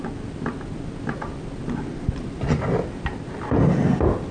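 Light scattered clicks and taps of small hardware being handled while a hard drive is fitted into an external enclosure, with two louder knocks about half a second apart a little past the middle.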